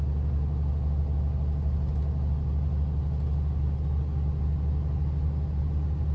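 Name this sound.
truck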